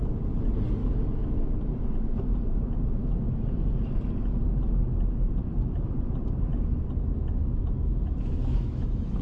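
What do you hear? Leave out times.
Steady low rumble of car engine and tyre noise heard inside the cabin while driving.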